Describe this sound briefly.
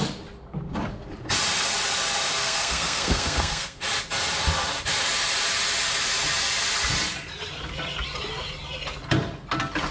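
Air hissing out of the valve stem of a 42-inch Nitto tire as it is deflated.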